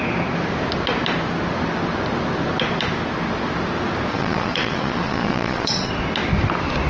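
Small tactile push-buttons on a relay timer module's circuit board being pressed, a series of sharp little clicks, some in quick pairs, with a few soft low knocks near the end.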